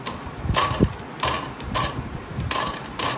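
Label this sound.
toy mechanism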